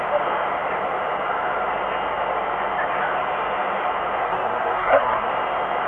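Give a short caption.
Steady outdoor background hiss picked up by a webcam microphone.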